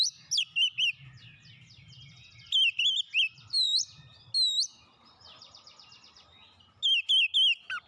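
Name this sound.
magpie-robin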